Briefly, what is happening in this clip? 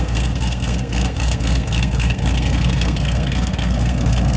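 Chevrolet Camaro 1LE's V8, fitted with an aftermarket camshaft, idling through its quad-tip exhaust with a rhythmic, choppy lope.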